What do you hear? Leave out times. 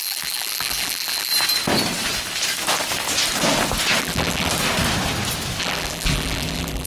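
Rock thrown into a deep vertical mine shaft.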